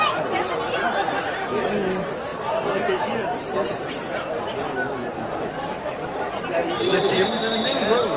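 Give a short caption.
Spectators chattering and calling out at a football match.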